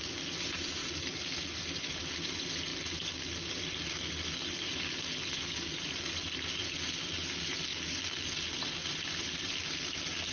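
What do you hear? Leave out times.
Large peeled shrimp frying in hot oil in a small nonstick pan.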